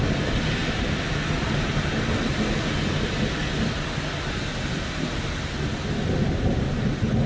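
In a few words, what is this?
thunder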